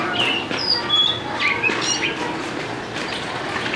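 Small birds chirping: a scatter of short, high chirps through the first half, over a low steady background hum of the surroundings.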